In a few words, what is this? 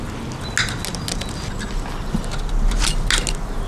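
metal skewers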